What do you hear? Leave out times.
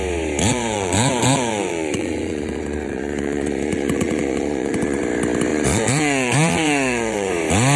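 Stihl MS 260 Pro two-stroke chainsaw limbing a felled sweet gum. It is revved in repeated short bursts that rise and fall as it cuts, dropping back to idle between cuts.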